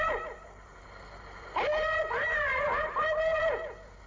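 A man's voice chanting a Sindhi naat, a devotional poem, unaccompanied, in long held, wavering notes. One phrase ends about half a second in, and after a short pause a new phrase begins just under two seconds in.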